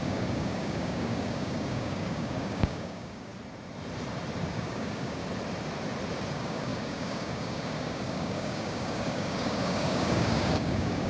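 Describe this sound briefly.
Sea surf and wind on the microphone, a steady rushing noise.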